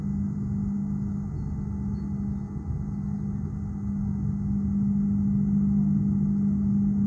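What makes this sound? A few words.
engine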